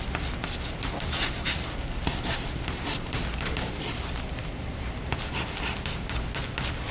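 Chalk writing on a blackboard: irregular scratchy strokes and sharp taps as letters are written, over a steady low hum.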